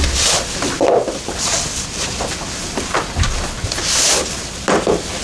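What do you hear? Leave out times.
Ankle boots being pulled off by hand, with rustling and scuffing. There are a few sharp knocks as the boots hit and are set down on a tiled floor.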